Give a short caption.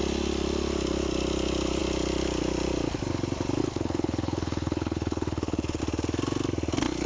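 Yamaha YFZ sport ATV engine running at a steady, unchanging speed.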